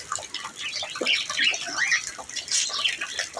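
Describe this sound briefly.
Small parrots chirping in quick, irregular high peeps.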